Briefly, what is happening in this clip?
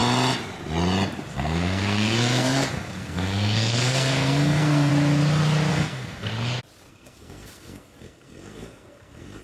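Land Rover Discovery TD5's tuned five-cylinder turbodiesel revving hard in about four rising bursts, stuck and struggling in deep mud.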